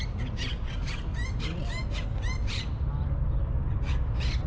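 Birds squawking in a quick run of short, harsh calls, about three a second, pausing around three seconds in and starting again near the end, over a steady low rumble.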